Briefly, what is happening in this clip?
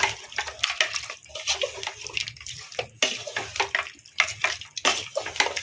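Wooden spatula stirring beef ribs through thick, wet masala in a pressure cooker pot, in repeated, irregular wet strokes.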